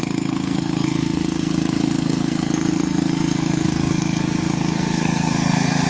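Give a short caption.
Bolens riding lawn tractor's engine running steadily as the tractor drives across the lawn.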